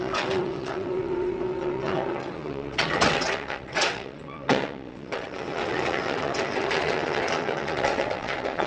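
A forklift working beside a curtain-sided truck trailer as it is loaded: its engine running, with a steady tone that stops about two and a half seconds in, then a run of sharp clanks and knocks in the middle and another near the end.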